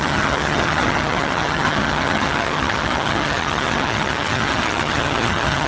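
Small ocean waves rolling in and washing up a flat sandy beach, a steady surf hiss, with a low buffeting of wind on the microphone underneath.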